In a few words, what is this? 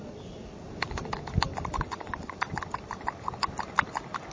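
tongue click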